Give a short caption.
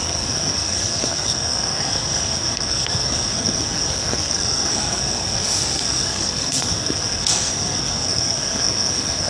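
Night insects trilling: one steady, continuous high-pitched note.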